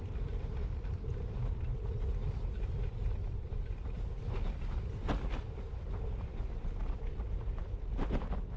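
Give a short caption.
Bicycle ridden over block paving: a steady rumble of wind on the microphone and tyres on the paving stones.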